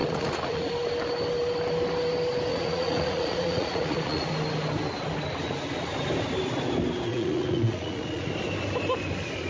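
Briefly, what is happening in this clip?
Test Track ride vehicle speeding up the high-speed run to about 65 mph.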